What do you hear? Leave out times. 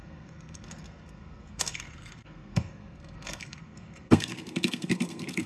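Kitchen food-prep sounds while breading a crappie fillet: a few sharp taps and clatters on the counter.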